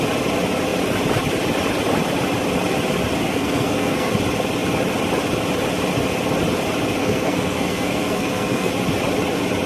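An engine running at a steady speed, a constant hum that holds its pitch throughout.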